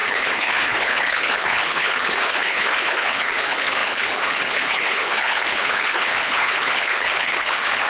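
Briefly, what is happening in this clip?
A theatre audience applauding steadily, many hands clapping without a break.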